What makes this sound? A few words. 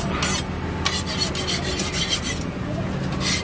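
spatula scraping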